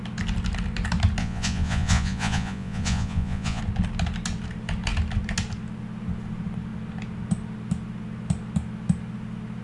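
Typing on a computer keyboard: a quick run of key clicks for about six seconds, then a few scattered single clicks, over a steady low hum.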